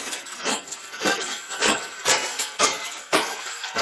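A wire birdcage being stomped flat underfoot: repeated stamps crushing and clanking the metal wire, about two to three a second.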